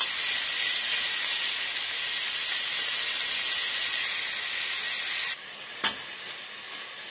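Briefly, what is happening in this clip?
Ground beef sizzling as it fries in a hot stainless steel pot with chopped onion, stirred with a wooden spatula that now and then knocks against the pot.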